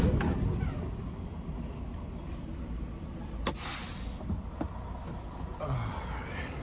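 Semi truck's diesel engine running, heard from the cab. Right at the start there is a loud, heavy thud that dies away over about a second: the tractor striking the trailer hard as it backs under it to couple. A single sharp click comes about three and a half seconds in.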